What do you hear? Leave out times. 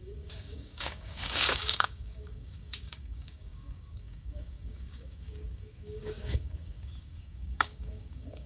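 Insects trill steadily at a high pitch. Short rustles and crackles cut across it now and then.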